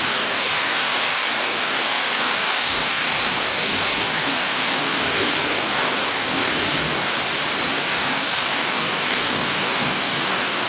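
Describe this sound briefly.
Summer downpour.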